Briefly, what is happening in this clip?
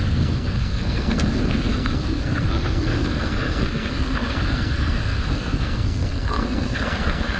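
Mountain bike riding down a dirt flow trail: steady wind rush on the microphone and tyre noise, broken by frequent short rattles and knocks over bumps.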